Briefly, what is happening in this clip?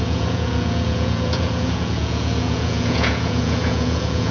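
Caterpillar 340D hydraulic excavator's diesel engine running steadily under digging load, with a steady higher hum over it and a few short knocks as the bucket works.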